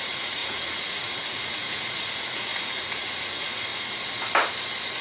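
Steady hiss of a Bernzomatic butane soldering iron running with its tip hot, with a single short crackle about four and a half seconds in.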